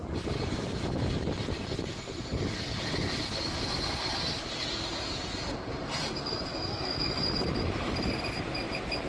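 Diesel locomotive approaching, its engine running and growing louder about a second in as it nears. A thin high squeal, typical of wheels on the rails, comes and goes in the second half.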